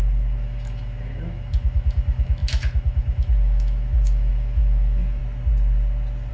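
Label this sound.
test tone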